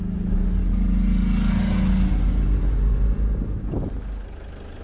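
Pickup camper's engine and road noise heard from inside the cab as it drives off. The low hum gets louder about half a second in, holds, then eases off after about three and a half seconds.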